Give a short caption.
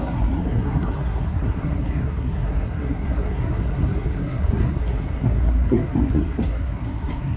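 tpc electric railcar running along the track, heard from the driver's cab: a continuous rumble of wheels on rail under a steady motor whine, with occasional short clicks.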